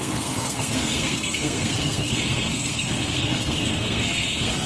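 Steady low rumble of road traffic and a slow-moving car.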